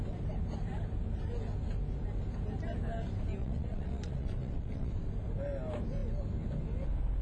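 Steady low rumble on a ferry's open deck, from wind on the microphone and the ship's engines, with faint voices of other passengers.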